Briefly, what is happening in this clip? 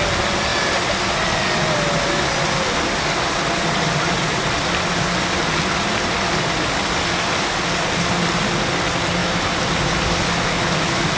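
Steady rushing outdoor background noise with an unsteady low rumble underneath.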